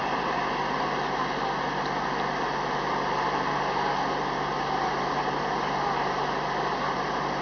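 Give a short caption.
Steady drone of idling vehicle engines with a constant hiss over it, unchanging throughout.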